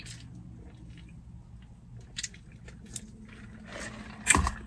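Close-up chewing of a crispy fried chicken sandwich, with scattered small crunches and mouth clicks over a steady low hum. A loud thump comes about four and a half seconds in.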